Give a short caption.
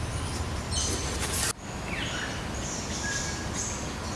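Forest ambience: birds chirping briefly and insects keeping up a steady high, thin buzz.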